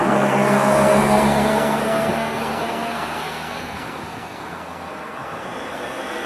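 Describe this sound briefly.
Hawker Hurricane's Rolls-Royce Merlin V12 piston engine running as the fighter flies a display pass overhead.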